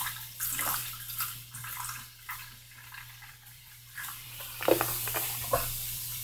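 White vinegar poured from a plastic jug through a small funnel into the sink's overflow hole, trickling and fizzing as it reacts with baking soda in the drain. The trickle dies away, and a knock comes about five seconds in, over a steady low hum.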